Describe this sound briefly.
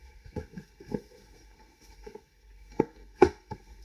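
Cardboard box and packaging being handled: scattered light taps, knocks and rustles.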